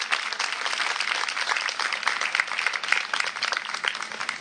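Audience applauding, many hands clapping at once, dying away just before the end.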